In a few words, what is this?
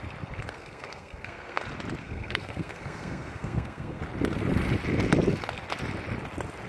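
wind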